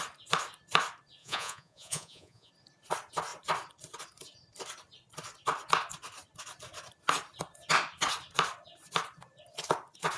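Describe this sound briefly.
Kitchen knife chopping tomatoes on a wooden cutting board: runs of quick strikes of the blade on the wood, with short pauses between runs.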